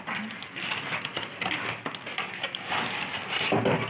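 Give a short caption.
Cardboard chocolate gift box being handled and its lid opened, with rustling, scraping and light knocks of the packaging.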